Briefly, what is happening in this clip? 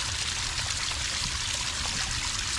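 Small cascade of water pouring and trickling steadily into sand.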